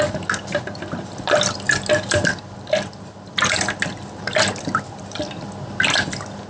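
Soapy water splashing and dripping in the plastic jar of a StylPro Squeeze makeup-sponge cleanser as its plunger is pushed down and pulled up. The splashes come in short, irregular bursts, about one or two a second.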